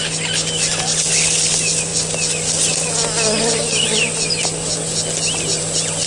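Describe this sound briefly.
Bushveld waterhole ambience: insects buzzing and ticking steadily, with scattered bird calls over a constant low hum and a few sharp clicks.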